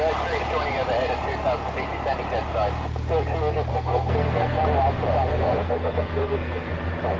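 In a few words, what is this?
aircraft engine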